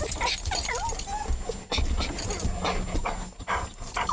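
Excited dogs whining, with short wavering whimpers and quick snuffling, panting breaths.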